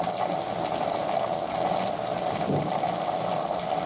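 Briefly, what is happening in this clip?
Aquarium water circulation: a steady rush of running water with a pump-like mechanical hum underneath, unchanging throughout, with one or two faint soft knocks.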